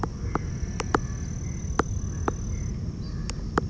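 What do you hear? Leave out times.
An insect trilling.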